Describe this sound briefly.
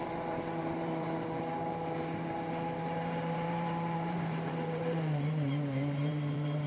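Massey Ferguson 6480 tractor running under load, driving a trailed Claas Jaguar 75 forage harvester through the PTO as it picks up and chops grass for silage.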